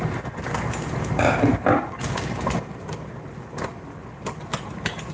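Ramen seasoning packet being handled and torn open: a few short crinkling rustles about one and a half seconds in, then sparse light ticks.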